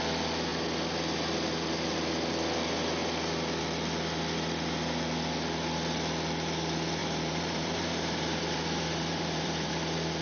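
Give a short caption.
Cessna 172's piston engine and propeller heard inside the cabin in cruise flight: a loud, steady drone.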